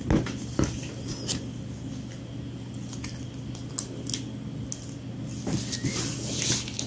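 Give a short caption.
Small plastic minifigure parts being handled and pressed together.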